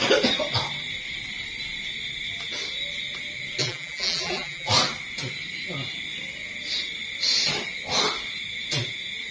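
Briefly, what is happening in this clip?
A steady, high-pitched night insect chorus drones without a break.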